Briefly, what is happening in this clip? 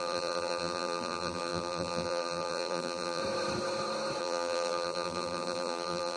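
Electric lapidary polishing machine running steadily with a hum and whine while the inside of a shell pendant is polished in a holder cup on its spindle.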